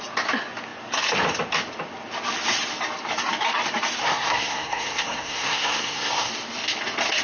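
Household handling noise close to the microphone: scattered clicks, knocks and rustling, with a louder thump about a second in.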